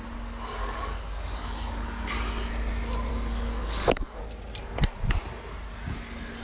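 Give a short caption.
Low rumble of movement and handling noise on a climber's chest-mounted camera while climbing overhanging rock, over a steady low hum.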